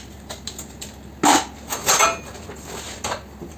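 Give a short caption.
Irregular clicks, taps and knocks of hands working on a fan coil unit's sheet-metal frame and wiring as it is stripped for scrap.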